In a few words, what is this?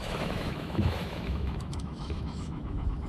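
wind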